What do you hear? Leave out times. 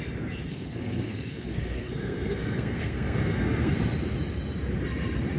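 Covered hopper cars of a grain train rolling past at close range: a steady rumble of wheels on rail, with high-pitched wheel squeal coming and going.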